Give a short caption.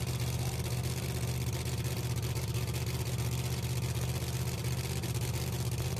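Drag-race truck's big engine running at a steady, lumpy high idle, the pitch holding even with no revving, as it sits on the line just after its burnout.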